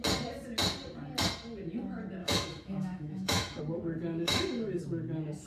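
Wire whisk knocked against the rim of a stainless steel stand-mixer bowl to shake off the thick coconut pecan filling: seven sharp metallic knocks with a short ring, about two a second at first, then slowing to about one a second.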